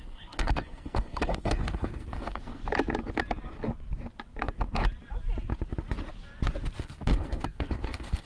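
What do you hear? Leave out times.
Handling noise on a camcorder's built-in microphone: dense, irregular knocks and rumbles as the camera is touched and moved.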